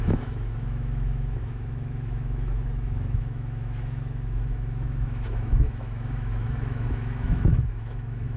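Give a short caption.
Engine aboard an outrigger fishing boat running at a steady low drone, with scattered sharp knocks and thumps from work on the hull and bamboo outriggers.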